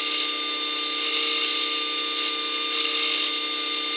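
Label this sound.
drill press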